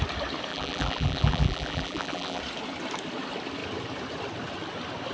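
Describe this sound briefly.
A small stream flowing over stones: a steady, faint wash of running water.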